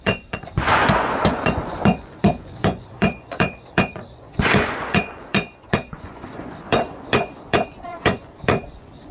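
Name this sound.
hammer and anvil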